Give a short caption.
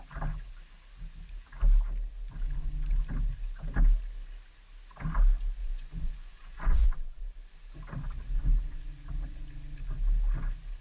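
Water slapping against a small boat's hull, with irregular low thumps and knocks. A low hum comes and goes several times.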